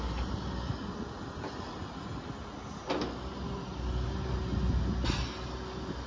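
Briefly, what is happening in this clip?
Kobelco SK250 hydraulic excavator's diesel engine running steadily with a low drone as it digs and loads soil into a dump truck.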